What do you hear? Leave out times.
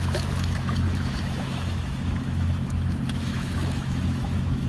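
Small waves lapping and trickling over the stones at the water's edge, over a low steady rumble.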